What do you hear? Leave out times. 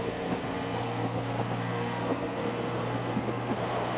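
Diesel railcar running along metre-gauge track, heard from inside the driver's cab: a steady engine hum under constant wheel-on-rail noise with light clicks.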